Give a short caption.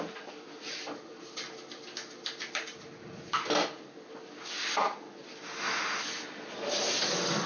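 Kitchen clatter: dishes and cutlery clinking and drawers and cupboard doors opening and shutting, as a string of separate knocks and clinks.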